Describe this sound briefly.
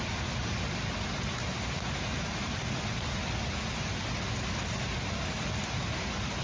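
Steady rush of a spring's flowing water, with a few faint ticks.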